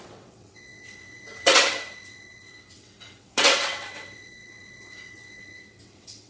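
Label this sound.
tongs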